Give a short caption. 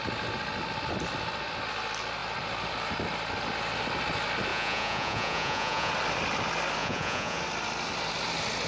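Massey Ferguson 385 tractor's four-cylinder diesel engine running steadily under load as it pulls an 18-disc harrow through the soil.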